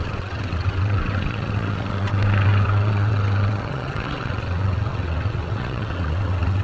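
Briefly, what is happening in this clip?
A low, steady motor hum that swells and eases at times.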